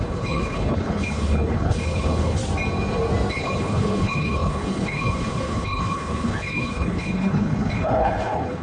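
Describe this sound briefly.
Amtrak GP38H-3 No. 523, a rebuilt EMD GP40TC with Roots blowers in place of its turbocharger, passing at the head of a train, its diesel running.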